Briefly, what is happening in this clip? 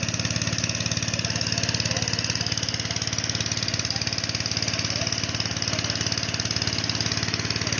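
Small gasoline engine of a portable water pump running steadily at a constant speed, pumping water out of a fish pond through a hose.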